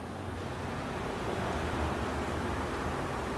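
A steady rushing noise, like wind or surf, that swells in just before and holds evenly throughout.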